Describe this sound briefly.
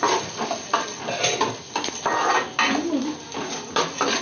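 A metal spoon stirring and scraping in a cooking pan, with irregular clinks against the pan, over a light sizzle of frying.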